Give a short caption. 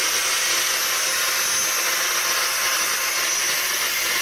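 Electric angle grinder running with its disc against a square steel tube.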